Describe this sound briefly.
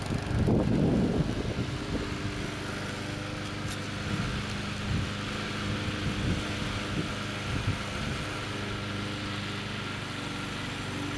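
Small gas engine of an MTD 20-inch walk-behind mower running steadily while the remote-controlled mower drives over the grass.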